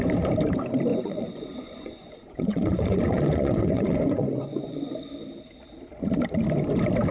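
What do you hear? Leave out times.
Scuba diver breathing through a regulator underwater, about seven breaths. Each exhale is a long burst of bubbling. Each inhale is a quieter hiss with a faint high whistle.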